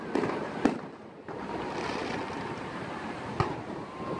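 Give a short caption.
Aerial fireworks shells bursting overhead.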